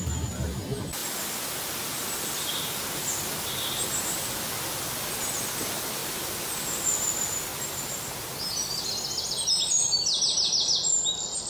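Outdoor nature ambience: a steady rush of water from a small waterfall with scattered bird chirps. About eight and a half seconds in it gives way to louder, rapidly pulsing high-pitched chirping calls.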